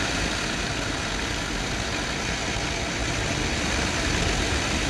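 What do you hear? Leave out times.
Motorcycle engine running on the move, mixed with wind noise from riding.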